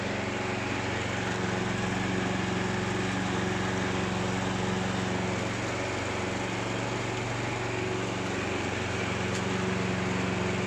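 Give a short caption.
Hayter Harrier 41 lawn mower's petrol engine being pull-started.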